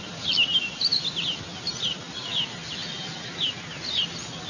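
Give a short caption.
Small birds chirping.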